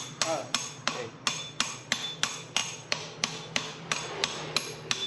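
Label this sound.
hammer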